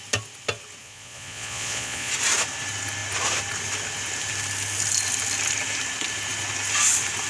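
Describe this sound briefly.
Homemade oil-drum concrete mixer running, its electric motor and gearbox humming steadily while sand and gravel tumble and hiss inside the turning drum.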